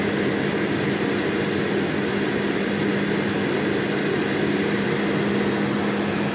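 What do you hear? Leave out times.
Steady jet engine and airflow noise heard inside an airliner cabin, with a low steady hum.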